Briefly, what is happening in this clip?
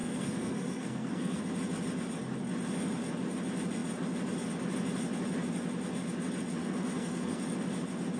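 Schweizer 300CBi helicopter's four-cylinder Lycoming piston engine running steadily after start-up, heard inside the cockpit.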